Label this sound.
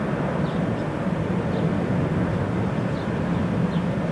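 jet airliner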